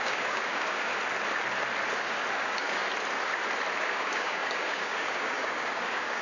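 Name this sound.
applause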